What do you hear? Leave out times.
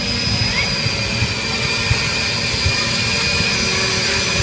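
Small quadcopter drone's electric motors and propellers whining with a high, slightly wavering pitch.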